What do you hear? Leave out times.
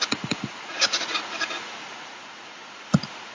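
Typing on a computer keyboard: faint keystroke clicks in four short bursts.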